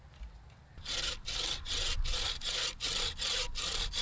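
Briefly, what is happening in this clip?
Wooden-frame bucksaw cutting through green branches in fast, even push-pull strokes, in two long runs with a short pause between.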